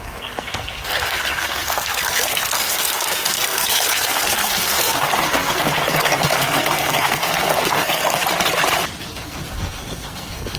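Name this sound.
running water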